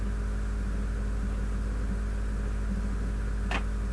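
Steady low electrical hum with a faint hiss, broken by a single sharp click near the end.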